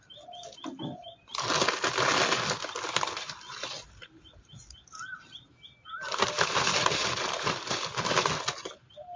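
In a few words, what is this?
hissing noise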